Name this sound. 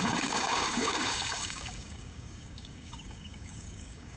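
fish splash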